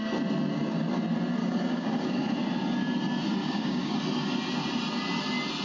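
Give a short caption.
Film soundtrack of the Icarus spacecraft sunk underwater: a loud, steady rushing noise under a low hum.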